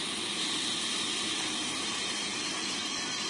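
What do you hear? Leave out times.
Belt-driven band sawmill running, with a loud high squealing noise from the saw.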